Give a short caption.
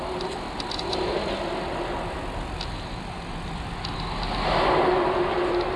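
Bicycle riding through a road tunnel: tyres rolling on asphalt and wind on the handlebar-mounted microphone.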